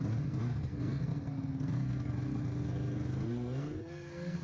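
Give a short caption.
Arctic Cat F7 snowmobile's two-stroke twin engine, fitted with a D&D aftermarket pipe and a Jaws silencer can, running at steady high revs.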